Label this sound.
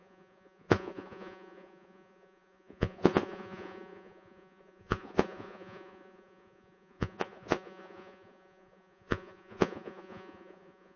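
fireworks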